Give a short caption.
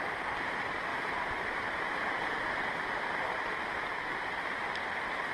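Steady rushing noise of rain and a fast-flowing whitewater river, unbroken and even throughout.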